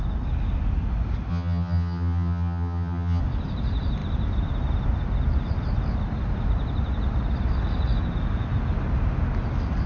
中国北京市海淀区树村路 - cicadas and birds
sounds recorded from the park near my home in Beijing, China.